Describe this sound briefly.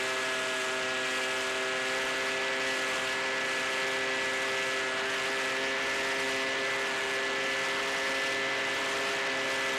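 Electric motor and propeller of an RC motor glider running at a steady speed, heard from on board as a constant pitched hum with wind hiss.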